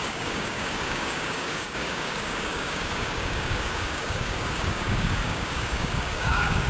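Typhoon rain and wind: a steady hiss, with gusts of wind buffeting the microphone in uneven low rumbles from about halfway through.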